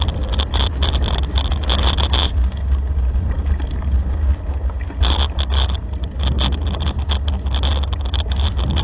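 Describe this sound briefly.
Bicycle riding over a gravel lane: a steady low rumble of rolling and wind on the microphone, with frequent rattles and clicks from the bike jolting over the rough surface.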